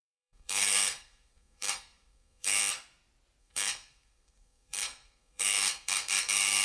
Doorbell of an old flat recorded using a RODE NTG2 and a Zoom H4N Pro.